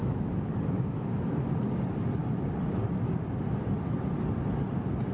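Airliner cabin noise in cruise flight: a steady, loud low rumble of the engines and rushing air, heard inside the cabin.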